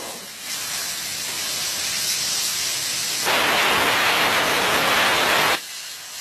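Plasma torch of an EMC CNC-1530 plasma cutting machine cutting sheet metal: the arc's loud, even hiss cuts off at the start, a softer hiss carries on for a few seconds, then the arc hisses loudly again for about two seconds and cuts off sharply.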